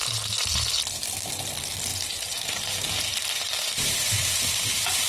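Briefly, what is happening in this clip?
Chopped vegetables and roe deer shanks sizzling in hot oil in a pan, with a few clicks of a utensil stirring against the pan.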